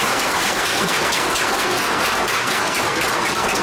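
A roomful of people applauding: steady, dense clapping.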